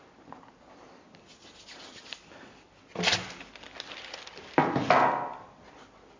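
Soft rubbing of hands working biscuit dough on a pastry board, then two louder bursts of rustling and clatter, about two and a half and four and a half seconds in, as a sheet of baking parchment is fetched and laid on the board.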